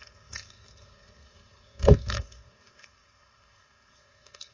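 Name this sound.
thump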